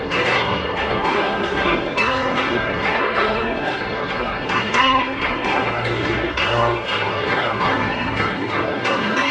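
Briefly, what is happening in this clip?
Church bells rung in changes from the tower: a full peal of bells striking one after another in an even, unbroken rhythm, each stroke ringing on.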